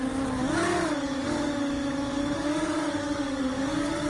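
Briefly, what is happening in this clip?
Blackout Mini-H FPV quadcopter's brushless motors and propellers whining, heard through its onboard camera, the pitch rising and falling continually with the throttle.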